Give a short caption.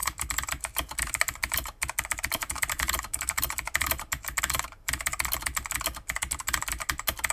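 Fast, continuous typing on a budget 60% mechanical keyboard.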